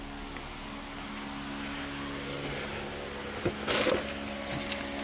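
A steady electric hum throughout, then a sharp clatter about three and a half seconds in and a few smaller knocks just after, as a refrigerator's freezer door is pulled open and things inside are moved about.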